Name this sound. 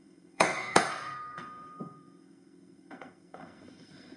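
hammer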